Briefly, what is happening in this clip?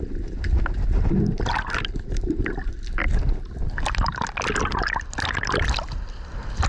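Water sloshing and gurgling against an underwater action camera as a swimmer moves through the water, in irregular surges.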